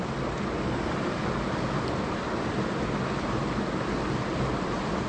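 Mountain stream water rushing, a steady, even wash of sound.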